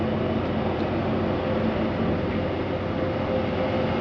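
Steady mechanical drone with a faint hum from a ferry, heard on its open deck: the ship's engines and ventilation running.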